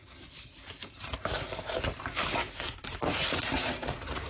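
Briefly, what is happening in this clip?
Sticker sheets and paper being handled on a desk: irregular rustling, scraping and peeling, with small taps and clicks.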